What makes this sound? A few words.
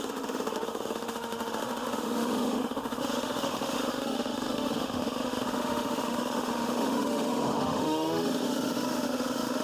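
dirt bike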